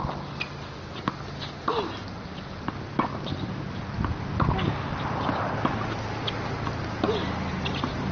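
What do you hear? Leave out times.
Tennis ball being struck with a racket and bouncing on a hard court.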